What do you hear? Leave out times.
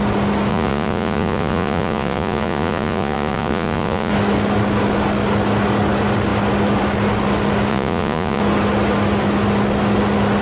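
Industrial machinery of a waste-pyrolysis plant running steadily: an even rushing drone with a constant low hum.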